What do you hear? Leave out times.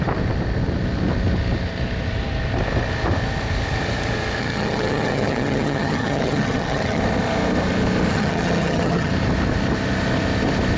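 ATV engine running steadily under way, its note shifting a little with throttle, with wind noise on the microphone.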